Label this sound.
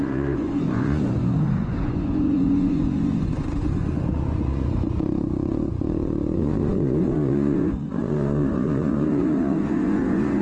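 dirt bike engine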